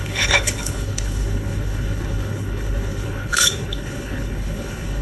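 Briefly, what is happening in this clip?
Metal fork and spoon clinking and scraping against a ceramic plate.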